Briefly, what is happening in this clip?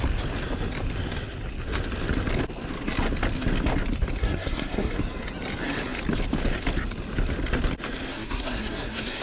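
Electric mountain bike riding a dirt trail: tyres rolling on the ground and the bike rattling over bumps, with frequent sharp knocks and a low rumble that swells now and then.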